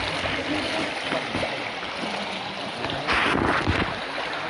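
Steady rush of a shallow forest stream, broken about three seconds in by a loud burst of wind noise on the microphone lasting under a second.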